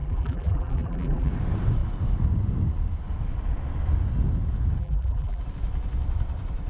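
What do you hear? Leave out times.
2015 Honda Grom's single-cylinder motorcycle engine running at a steady road speed.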